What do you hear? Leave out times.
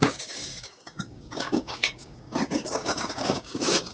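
Irregular rustling, crinkling and scraping of cardboard boxes and plastic wrap being handled as the parts of a pedestal shop fan are unpacked.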